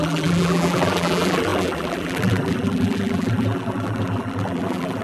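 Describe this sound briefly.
Truck driving past close by on a gravel road.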